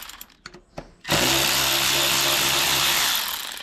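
Power drill spinning a 5/16-inch socket on an extension to back out the small bolts holding the outboard water pump's top cover. Its run stops right at the start, a couple of clicks sound in a brief lull, then the drill spins up again about a second in, runs steadily and winds down near the end.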